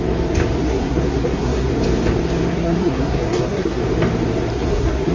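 Kitchen knife slicing a tomato on a plastic cutting board: about a dozen soft, irregular taps of the blade on the board, over a steady low hum.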